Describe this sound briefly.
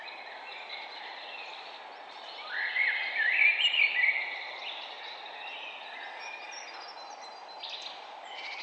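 Songbirds chirping and singing in bursts.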